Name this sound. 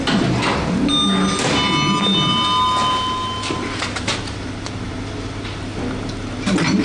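lift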